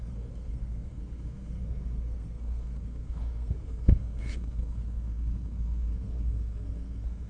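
Steady low rumble, with one sharp knock about three and a half seconds in.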